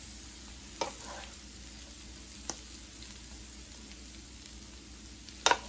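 Wooden spoon scraping cooked steak, pepper and onion filling out of a metal skillet, over a steady low hiss. The spoon knocks against the pan a few times: once about a second in, lightly near the middle, and a louder double knock near the end.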